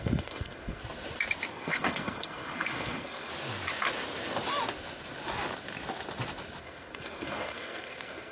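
African wild dogs feeding on an impala carcass: scattered sharp cracks and crunches of bone and flesh being torn, loudest about a second in and again about three and a half seconds in.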